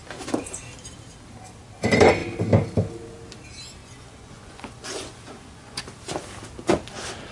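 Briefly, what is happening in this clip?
Metal engine parts clinking and knocking as they are handled on the bench.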